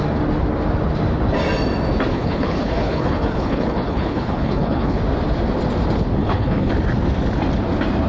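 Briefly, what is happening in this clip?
Freight train rolling past at close range, a steady loud rumble of wheels and cars on the rails.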